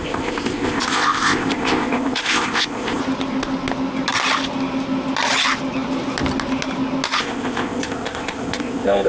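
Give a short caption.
Metal bench scrapers clacking and scraping against a marble slab as a batch of hot hard candy is folded and spread, with many sharp taps and clicks throughout.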